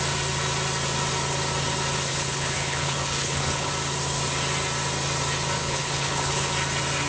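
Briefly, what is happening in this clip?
High-pressure water jet from a twin-headed turbo lance blasting block paving: a steady hiss over the constant hum of the pressure washer's engine running.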